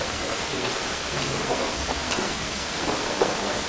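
A few faint, sharp clicks over quiet room tone: chess pieces being set down on a wooden board and a chess clock being pressed during a blitz game.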